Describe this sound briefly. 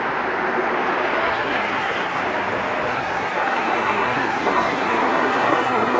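Prague trams running past on street track: a steady rumble of wheels on rail.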